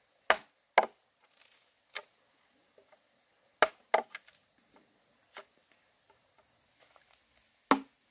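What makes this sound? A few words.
chopping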